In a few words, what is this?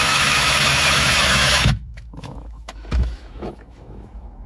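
cordless drill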